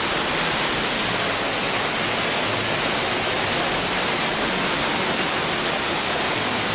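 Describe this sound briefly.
Kaminari-daki waterfall pouring down close by: a steady, dense rush of falling water crashing onto rock and splashing, heard from the path behind the curtain of water.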